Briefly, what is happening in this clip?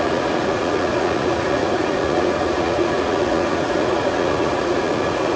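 Handheld hair dryer blowing steadily: an even rush of air with a constant whir from its motor and fan.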